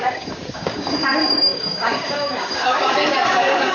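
Several voices talking over one another in lively, unclear chatter.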